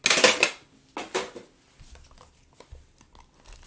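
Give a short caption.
A cardboard trading-card box being handled and opened: scattered knocks and scrapes as it is set down.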